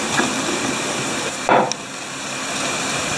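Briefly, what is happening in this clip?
Kitchen knife knocking against a wooden cutting board while cucumber is sliced into strips: a few separate sharp knocks with quiet between them.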